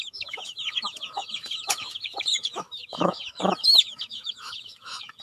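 A flock of young chickens peeping rapidly and continuously in short, high, falling chirps, with a few lower clucks about three seconds in.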